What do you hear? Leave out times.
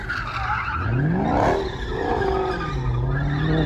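A car's engine revving hard and dropping back again and again, with tires skidding across the pavement: a car doing donuts.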